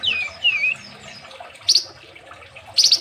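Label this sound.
songbird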